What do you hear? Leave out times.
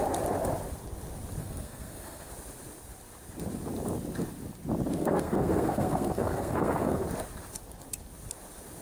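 Wind rushing over a helmet camera's microphone, mixed with skis hissing over snow on a downhill run. It swells and fades in three long waves.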